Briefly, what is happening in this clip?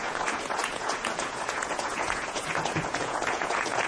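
Applause from a roomful of people.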